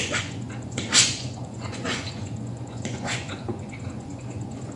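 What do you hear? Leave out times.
Metal fork and knife clicking and scraping against a plate while cutting chicken, a handful of short sharp clicks spaced out over a quiet room hum.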